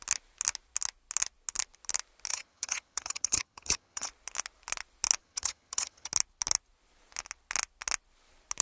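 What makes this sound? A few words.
makeup container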